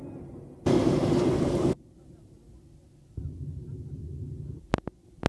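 Airliner cabin noise, a steady roar, cutting out and back in abruptly several times, with three sharp clicks near the end.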